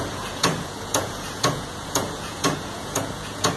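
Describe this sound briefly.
Spring-wound laser-cut wooden pendulum clock (Robotime kit) ticking evenly.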